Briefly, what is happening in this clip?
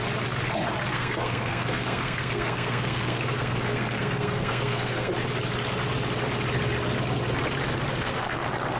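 Batter-coated chicken pieces deep-frying in a large pan of hot oil: a dense, steady sizzle and bubbling.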